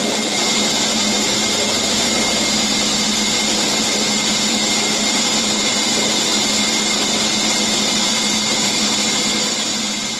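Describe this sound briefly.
Milling machine running.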